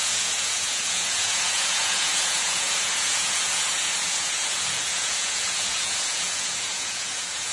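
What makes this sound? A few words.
frying batter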